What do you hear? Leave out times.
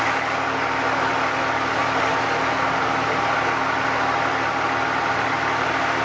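Floodwater washing and rushing over a flooded harbour quay.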